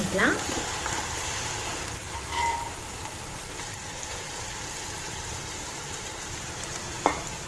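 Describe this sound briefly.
Oil sizzling in a steel pot as marinated chicken goes in on top of fried onions.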